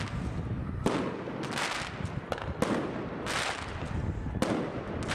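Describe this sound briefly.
Aerial fireworks display.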